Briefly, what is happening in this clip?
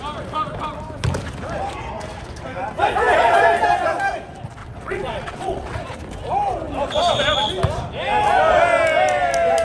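Volleyball play: several sharp smacks of the ball being hit, spaced irregularly through the rallies, among players' shouted calls and cheers.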